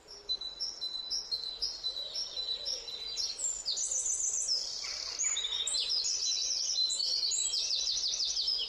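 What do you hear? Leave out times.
Several songbirds singing at once, overlapping high chirps and trills in phrases with brief lulls between them.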